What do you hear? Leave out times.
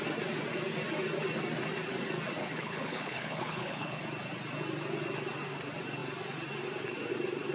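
Steady outdoor background noise: a constant high-pitched drone over a low, shifting murmur, with a few faint clicks.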